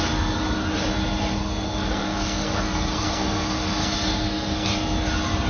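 Steady mechanical drone with a constant low hum and even hiss, unchanging throughout.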